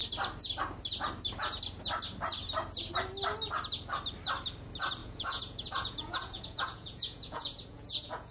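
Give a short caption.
Day-old chicks peeping loudly and without a break: many high, downward-sliding peeps overlapping. Beneath them a mother hen clucks rapidly and evenly, calling the chicks to her.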